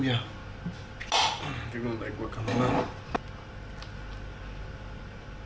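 Cutlery and plates clinking and knocking on a table as food is handled, with one sharp, loud clack about a second in and another short knock a couple of seconds later. A man's low voice sounds briefly between the knocks.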